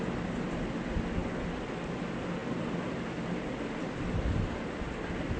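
Wind buffeting the microphone: a steady hiss with uneven low rumbles that swell slightly a little past the middle.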